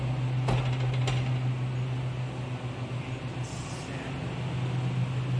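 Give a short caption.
A steady low mechanical hum.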